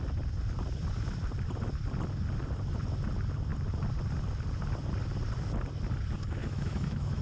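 Steady wind rush over the microphone of a motorcycle riding at road speed, heavy in the low end.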